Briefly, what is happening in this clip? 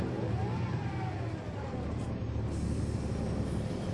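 Cummins ISL9 diesel engine of a NABI transit bus heard from inside the cabin while driving.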